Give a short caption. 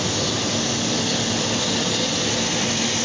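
Twin-engine jet airliner's engines running at low taxi thrust as the plane rolls and turns onto the runway: a steady rush with a low, even hum.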